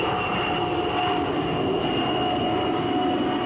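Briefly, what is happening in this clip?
Beriev Be-200ES amphibian flying past, its turbofan engines giving a high whistling whine that slides in pitch over a steady engine noise.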